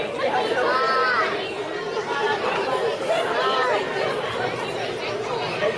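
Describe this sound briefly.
Many children and adults chattering at once in a large hall, a steady crowd murmur with no single voice clear.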